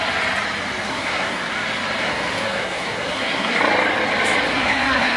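Boat diesel engines running with a steady drone, a low hum under a constant rushing noise that grows a little louder about three and a half seconds in.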